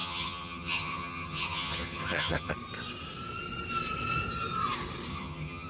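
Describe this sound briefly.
Racing quadcopter's brushless motors running at locked full throttle, heard far off as a steady high whine that wavers slowly up and down in pitch. A few sharp clicks stand out over it.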